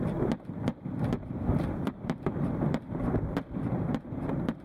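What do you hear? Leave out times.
Fireworks display.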